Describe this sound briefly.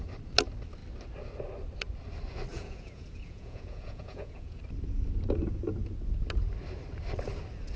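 Low rumbling handling and wind noise on a head-mounted camera, broken by a few sharp clicks from the baitcasting reel and rod.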